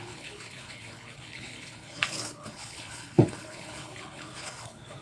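Eggs being worked into flour by hand in a glass bowl: faint soft stirring, with a sharp click a little over one and a half seconds in and a louder knock about a second later.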